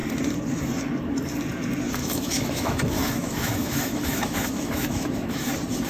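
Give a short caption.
Paintbrush working acrylic paint onto a sketchbook's paper page: faint brushing with small scattered taps, over a steady low hum.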